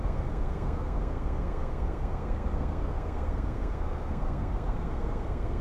Sound effects > Objects / House appliances
Air Conditioner 02
I placed a Rode M5 microphone (connected to a Zoom H4N multitrack recorder) near an air conditioner in operation and pressed record. I normalized the collected audio using Audacity. Then uploaded the edited file for others to use.